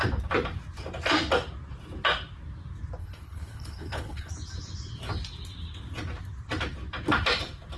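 Metal clicks and clinks of a new rear shock absorber being worked onto its lower mount and its bottom bolt pushed through. There are a few sharp clicks early on, the loudest about a second in, then a quieter stretch, then more clinks near the end.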